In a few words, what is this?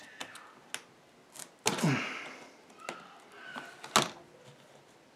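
battery connector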